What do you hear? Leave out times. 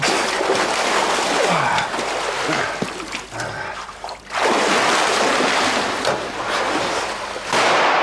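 Swimming-pool water splashing and churning as people thrash in it.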